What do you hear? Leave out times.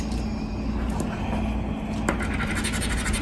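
A coin scratching the coating off a paper crossword scratch-off lottery ticket.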